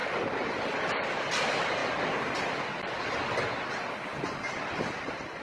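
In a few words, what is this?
wind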